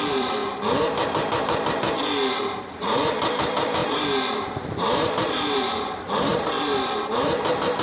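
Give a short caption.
Honda Gold Wing's flat-six engine revved in short repeated blips.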